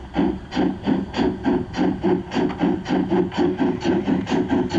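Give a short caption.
Gauge 0 model steam locomotive starting away.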